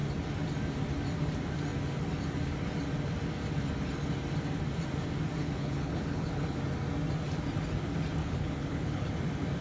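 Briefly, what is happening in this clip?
Tractor engine running steadily under load, driving a New Holland round baler through its PTO shaft as the pickup gathers a windrow of hay into the bale chamber: an even mechanical hum and rattle with no letup.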